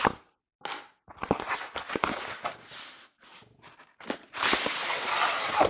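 Packaging rustling and scraping as a boxed model train car is handled and unwrapped, in three bouts with short pauses, the longest near the end.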